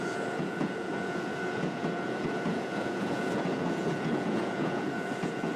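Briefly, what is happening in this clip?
Japanese level-crossing alarm ringing steadily as a Keisei Line electric train rumbles over the crossing.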